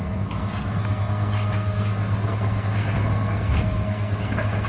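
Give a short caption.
New Holland E245 crawler excavator's diesel engine running steadily as it works.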